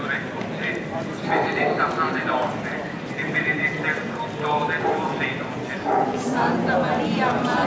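Many people talking at once in an overlapping murmur of voices as a crowd walks along a stone-paved street, with footsteps on the cobbles.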